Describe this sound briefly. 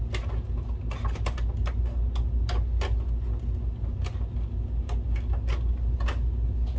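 Scattered clicks and taps of a metal-caged projector power supply and its wires being handled and pressed into a plastic chassis, over a steady low hum.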